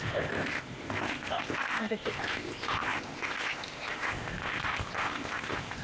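Indistinct chatter of passers-by with footsteps on a gravel path, the steps giving short irregular crunches.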